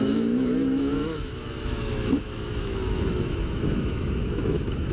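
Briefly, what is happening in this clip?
Two-stroke KTM EXC enduro motorcycle engine being ridden off-road, its revs rising and falling over and over with the throttle and gear changes.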